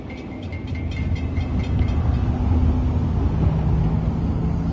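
Railroad grade-crossing bell ringing rapidly, about three strokes a second, stopping about two seconds in. Under it, a steady low rumble of vehicles, with car engines running as traffic moves over the crossing.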